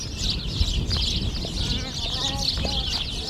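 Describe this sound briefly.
Many small birds chirping busily and without a break.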